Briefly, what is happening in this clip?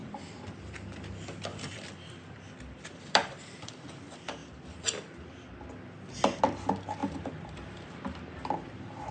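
Metal cutlery clinking and scraping against a jar of chocolate spread and a plate, with a handful of sharp clinks at irregular moments and quieter scraping between them.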